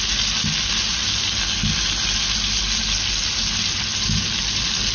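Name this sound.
frying fish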